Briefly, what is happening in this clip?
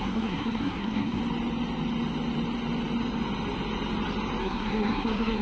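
Diesel engines of farm tractors and an excavator running steadily with a low hum.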